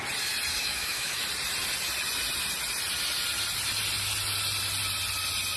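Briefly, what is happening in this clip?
Belt-driven bicycle drivetrain and rear wheel spinning on a stand.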